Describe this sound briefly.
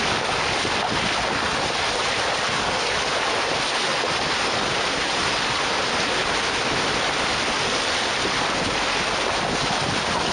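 Jeep driving through a shallow creek: a steady rushing noise of water churned up by the tyres, mixed with wind on the microphone.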